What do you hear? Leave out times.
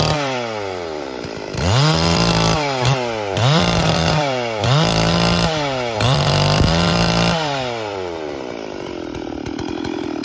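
Stihl MS440 two-stroke chainsaw idling.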